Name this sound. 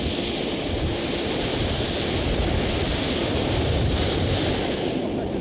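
firework fountain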